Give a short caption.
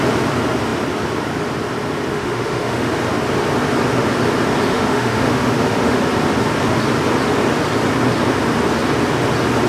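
Shop machinery running: a steady electric-motor hum under a loud rushing whoosh.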